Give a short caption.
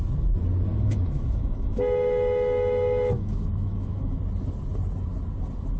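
Car driving, with steady road and engine noise heard from inside the cabin.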